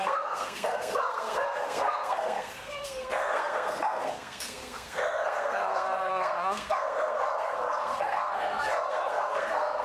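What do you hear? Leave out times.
Dogs barking and yipping in a kennel block, almost without pause.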